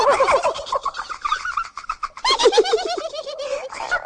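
A rapid, warbling gabble of bird-like calls made of quick falling notes, about ten a second, in two bursts; the second begins about two and a half seconds in.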